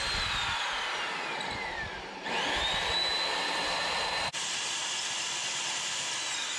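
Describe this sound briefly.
Heavy right-angle electric drill boring a large bit into the steel crankshaft of a Wisconsin VH4D engine through a guide.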